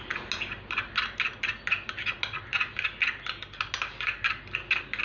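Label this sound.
spoon stirring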